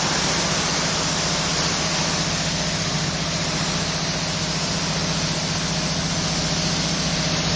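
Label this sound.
gas jet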